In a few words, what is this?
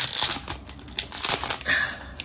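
plastic bag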